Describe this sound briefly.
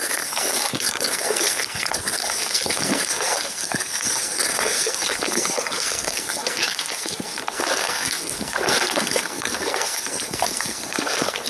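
River water sloshing and splashing, with many small clicks and ticks throughout.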